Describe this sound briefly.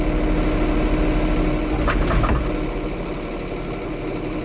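An engine idling steadily, heard from inside the tractor cab.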